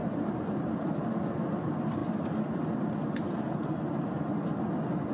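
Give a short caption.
Steady in-flight cabin noise of a Boeing 737, an even rush of engines and airflow, with a few faint clicks and rustles as a cardboard snack box and a plastic snack packet are handled.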